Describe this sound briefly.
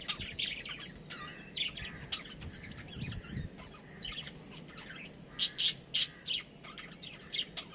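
Budgerigars chirping and chattering continuously: many short, sharp high chirps with occasional louder squawks.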